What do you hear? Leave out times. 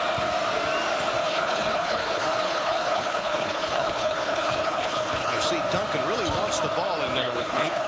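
Steady arena crowd noise during live basketball play.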